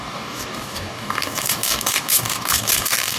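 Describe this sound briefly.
Pokémon Bandit Ring booster pack wrappers crinkling in bursts as they are handled and cut open with scissors.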